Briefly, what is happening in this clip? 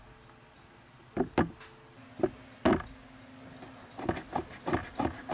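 Plastic glove box of a 2020 Toyota Corolla knocking and clicking as it is handled and refitted into the dashboard: scattered single knocks.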